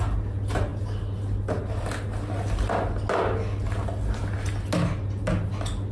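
Scattered light knocks and scuffs, the loudest pair a little over two and a half seconds in and another about four and a half seconds in, over a steady low hum.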